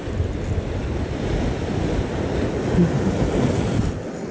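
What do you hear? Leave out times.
Sea waves washing and breaking against the rocks of a breakwater, with wind buffeting the microphone.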